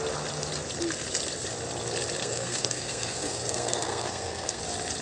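Steady hiss of green leaves frying in a wok over an open wood fire, with a few faint crackles.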